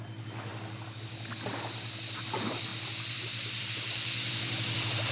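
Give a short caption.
Dusk ambience of insects chirping in a steady pulsing rhythm over a high hiss and a low steady hum, fading in from silence and slowly growing louder.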